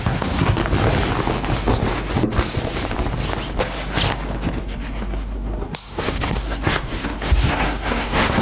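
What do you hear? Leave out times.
Crinkling and rustling of a nylon waterproof dry bag being handled, packed and closed by hand, full of short sharp crackles.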